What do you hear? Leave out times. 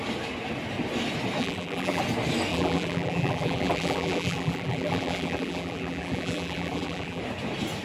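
Freightliner Class 66 diesel locomotive 66601 approaching and passing.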